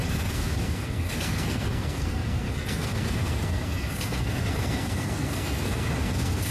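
Double-stack container train's well cars rolling past close by: a steady low rumble of wheels on rail with occasional clicks.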